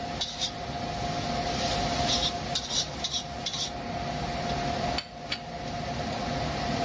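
Spatula stirring and scraping okra stir-fry in a pan, with scattered clinks against the metal over a steady hiss of cooking.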